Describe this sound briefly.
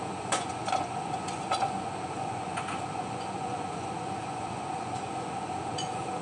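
A steady mechanical hum with a constant tone. A few sharp clicks stand out.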